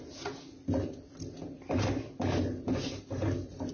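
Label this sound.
spatula stirring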